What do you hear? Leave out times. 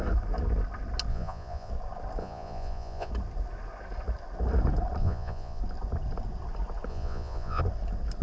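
Underwater noise picked up by an action camera in its housing on a speargun: a low, uneven rumble of water moving around the housing.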